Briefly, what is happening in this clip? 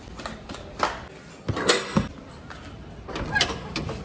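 Doors and latches being worked, with sharp clicks and knocks several times as a metal-framed glass door is pushed open and shut.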